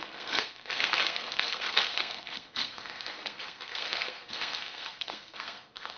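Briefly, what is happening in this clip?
Baking paper crinkling and rustling as it is rolled and pressed tightly around a filled crepe roll, with the crackle rising and falling unevenly.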